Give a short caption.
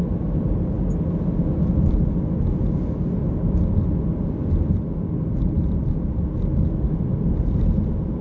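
Steady low rumble of a car's engine and tyres on the road, heard from inside the cabin while driving.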